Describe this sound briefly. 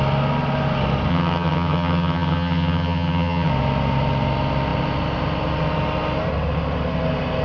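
SANY SY75C mini excavator's diesel engine running steadily as the machine digs, a low drone with thin steady whining tones above it, easing slightly for a moment late on.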